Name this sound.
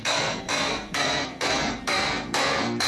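hammer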